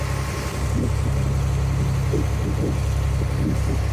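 Motorboat engine running steadily with a constant low hum, with water rushing past the hull.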